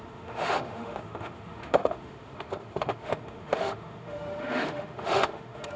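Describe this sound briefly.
A socket from an impact socket set tightening the light's mounting fasteners, heard as a string of short scraping bursts with an occasional brief whir.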